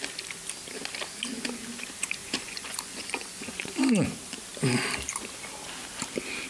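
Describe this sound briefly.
Two men eating cake with spoons: a scatter of small clicks of metal spoons against the dessert cups and quiet chewing.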